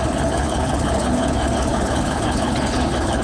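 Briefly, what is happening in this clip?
Alishan Forest Railway diesel locomotive idling steadily while standing.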